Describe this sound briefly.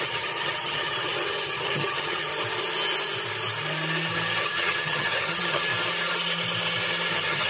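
A power tool running steadily while wood is worked.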